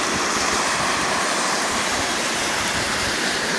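Rapids of a partly frozen mountain river rushing steadily over and between boulders.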